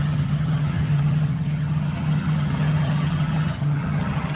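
A heavy vehicle's engine running steadily at close range, with a deep, even note that shifts slightly near the end.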